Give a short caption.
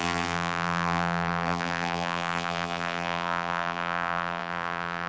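Boeing 757's twin Rolls-Royce RB211 turbofan engines running as the airliner rolls along the runway.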